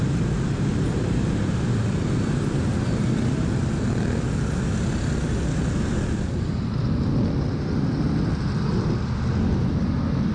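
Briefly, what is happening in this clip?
Riding a motorcycle in city traffic: steady engine and road noise with wind on the microphone, joined by other vehicles around.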